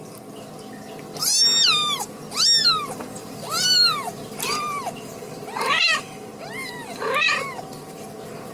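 Newborn Ragdoll kitten mewing, about seven short, high-pitched cries, each rising and falling in pitch, a second or so apart, over a faint steady hum.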